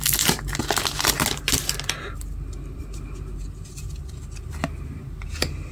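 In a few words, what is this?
card pack wrapper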